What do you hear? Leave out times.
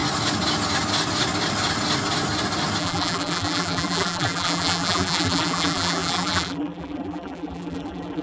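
Electric snow-cone ice shaver running steadily as it shaves ice onto a cup of flavoured shaved ice.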